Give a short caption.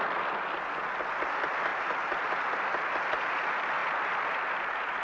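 Audience clapping steadily after a stage number, slowly dying away.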